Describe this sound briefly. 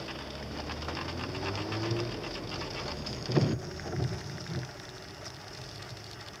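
Rain pattering on a car's roof and windscreen, heard from inside the car.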